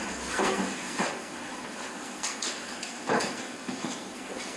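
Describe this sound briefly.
Scattered knocks and clicks of a microphone being handled and set up, about five in all.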